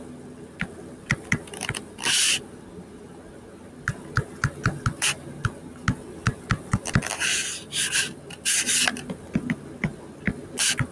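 A stylus tapping and scratching on a tablet screen during handwriting: irregular sharp clicks, sometimes several a second, with a few short scratchy strokes.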